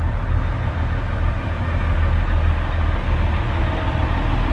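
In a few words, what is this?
diesel train engine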